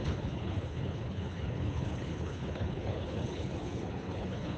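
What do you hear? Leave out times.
R142 subway car running between stations, heard from inside the car: a steady rumble of wheels on the rails.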